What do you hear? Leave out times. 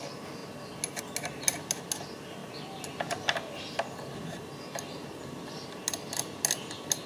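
Hard plastic parts of a car's folding side-mirror assembly clicking and tapping as they are handled: scattered light clicks.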